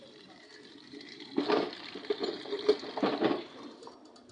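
Tap water running onto chopped red chilies in a plastic colander in the sink, with louder splashing twice about midway.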